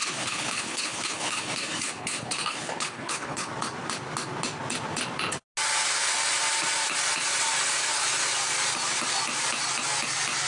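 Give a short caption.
Hand hammer striking a knife blade of sprocket steel on a steel post anvil.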